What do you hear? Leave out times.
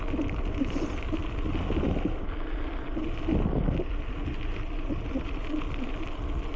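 Mountain bike riding noise: steady wind rush on the action camera's microphone and tyre rumble, with occasional knocks as the bike goes over bumps.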